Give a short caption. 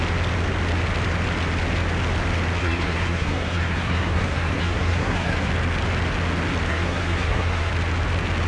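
Single-engine light airplane's piston engine and propeller running at full power through the takeoff and climb, a steady loud drone with a constant low hum, mixed with heavy wind rush on a wing-mounted microphone.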